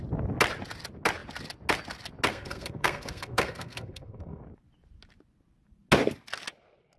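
Pump-action shotgun fired rapidly: six shots about half a second apart, then after a short pause two more shots about a second apart.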